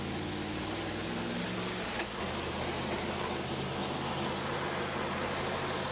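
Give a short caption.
1973 GMC C1500 pickup's 307 V8 running steadily under load while driving through floodwater, heard from inside the cab over the hiss of water spray.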